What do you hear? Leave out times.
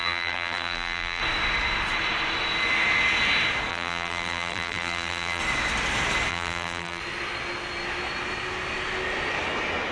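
Airbus A330-200's twin turbofan engines at low taxi thrust as the airliner turns onto the runway.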